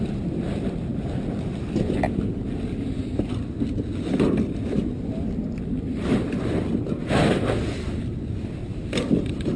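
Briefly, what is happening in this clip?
Dry scrap wood pieces clattering and knocking together as kindling is gathered from a pile and handled into a metal mesh fire pit.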